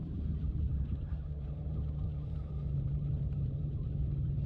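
Boat motor running steadily: an even low hum with rumble underneath, holding the same pitch throughout.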